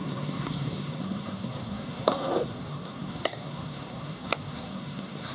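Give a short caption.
Patties deep-frying in a metal wok, the oil sizzling, with a few short sharp clinks of a metal slotted spoon against the wok. A steady low hum runs underneath throughout.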